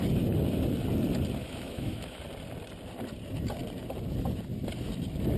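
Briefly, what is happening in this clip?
Wind rushing over the microphone, with the tyre rumble and rattle of a mountain bike riding fast down a dirt trail.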